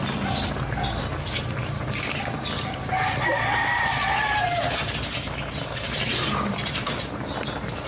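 Chicken feet braise simmering in an aluminium wok over a fire, with scattered crackling pops. A bird calls in the background from about three to four and a half seconds in.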